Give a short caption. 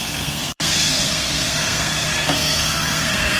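Diesel engines of heavy construction equipment, an excavator and a backhoe loader, running steadily.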